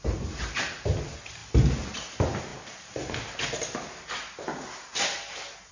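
Footsteps walking through an empty house, about two a second, the loudest about one and a half seconds in.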